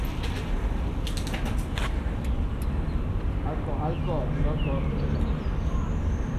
Ascolto il tuo cuore, città. I listen to your heart, city. Chapter XCV - Soundbike to go and walking back in the time of COVID19 Soundbike
Chapter XCV of Ascolto il tuo cuore, città. I listen to your heart, city
Tuesday, June 2nd 2020. Cycling on the embankment of the Po, at the Murazzi and back walking due to a break in the bike, eighty-four days after (but day thirty of Phase II and day seventeen of Phase IIB and day eleven of Phase IIC) of emergency disposition due to the epidemic of COVID19.
Start at 6:07 p.m. end at 6:59 p.m. duration of recording 52’00”
The entire path is associated with a synchronized GPS track recorded in the (kmz, kml, gpx) files downloadable here: